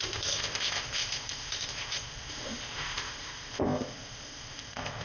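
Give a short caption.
Wet crackling and sizzling as a sauce mop is daubed over ribs on a hot smoker grate, fading to a soft hiss.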